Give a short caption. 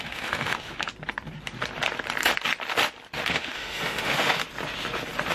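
Plastic mailing bag and kraft-paper wrapping being handled and torn open.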